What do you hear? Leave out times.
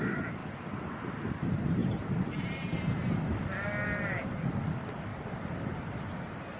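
Sheep bleating.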